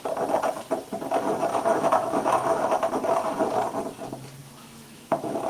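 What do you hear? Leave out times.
Blue Saiboku Aya ink stick ground wet on a small glazed ceramic dish: a gritty rubbing with a faint steady tone under it. It comes in three spells.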